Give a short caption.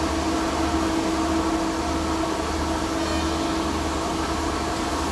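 Steady machinery hum: a low, fast-fluttering throb under several held tones, with a faint hiss above, unchanging throughout.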